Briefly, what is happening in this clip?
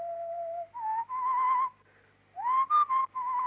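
A person whistling a tune, one clear note at a time in short phrases with brief pauses, some notes sliding up into pitch. A faint steady hum runs underneath.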